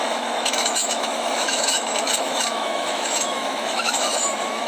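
Forestry skidder working over rocks: its diesel engine runs steadily while the tyre chains clink and scrape against stone.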